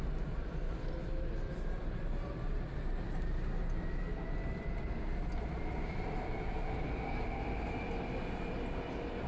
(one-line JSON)
{"title": "Taipei, Taiwan - In the subway", "date": "2012-10-31 19:07:00", "latitude": "25.04", "longitude": "121.51", "altitude": "10", "timezone": "Asia/Taipei"}